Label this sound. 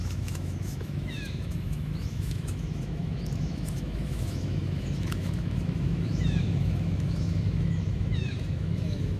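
monkey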